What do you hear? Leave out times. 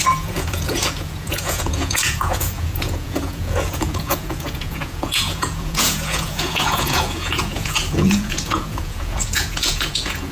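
Close-up eating sounds: wet chewing of stewed glass noodles and meat, with many short clicks of wooden chopsticks against a ceramic bowl.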